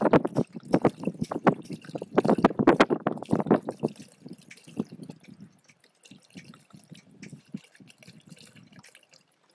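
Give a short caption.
Water glugging out of the neck of a large plastic water jug into a funnel at a boat's deck water-tank fill.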